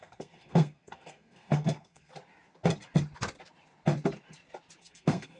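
Plastic Gatorade bottle, part-filled with water, flipped and landing on a wooden table again and again: short thuds and knocks about once a second, some in quick pairs as it bounces.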